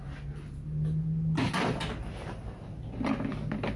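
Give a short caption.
Small metal switch parts and hand tools being handled and set down on a worktable.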